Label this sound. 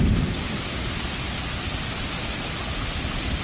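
thunderstorm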